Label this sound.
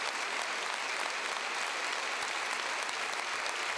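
applause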